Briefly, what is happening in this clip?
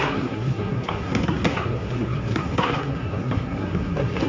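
A large mass of roti dough being kneaded by hand in a big aluminium bowl: irregular slaps and thuds as it is pressed, lifted, flipped and thrown back down, over a steady low hum.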